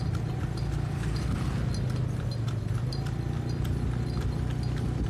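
Horse hooves clip-clopping on a paved road as the horse pulls a dokar (Javanese horse cart), in an even rhythm of about two beats a second.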